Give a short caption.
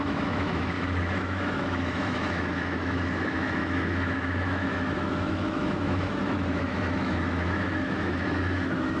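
Caterpillar 385BL ME excavator working: its diesel engine runs steadily, with a higher whine that comes and goes several times as the boom and bucket are worked.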